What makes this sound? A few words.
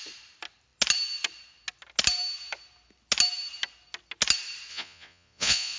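gunfire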